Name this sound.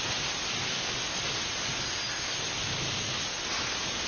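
static noise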